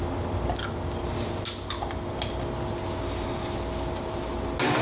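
A few small clicks and taps of a bottle being handled, then one sharp knock about four and a half seconds in as the bottle of browning is set down on the counter, over a steady low hum.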